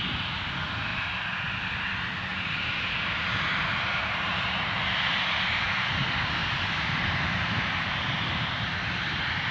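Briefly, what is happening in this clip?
Airbus A319 jet engines running steadily at low power as the airliner taxis back along the runway.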